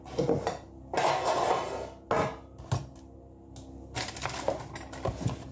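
Kitchen clatter: a bowl and a metal baking tin knocked and shifted on a worktop, with sharp knocks and longer stretches of scraping and rustling.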